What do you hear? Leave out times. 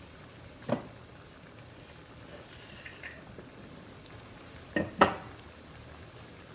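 Thick tomato-and-cashew shahi paneer gravy with milk simmering in a pan, bubbling steadily as it thickens. A few sharp knocks of the wooden spoon against the pan break in.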